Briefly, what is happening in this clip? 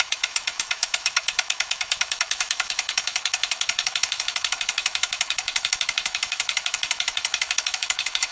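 Small flame-heated model Stirling engine starting up.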